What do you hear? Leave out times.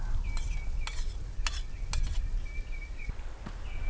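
Steady low rumble of wind on the microphone.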